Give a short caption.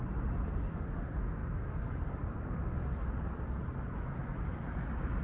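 Street traffic.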